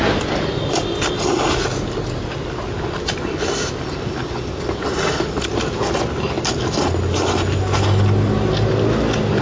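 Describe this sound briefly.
Two people eating stir-fried noodles fast: chewing.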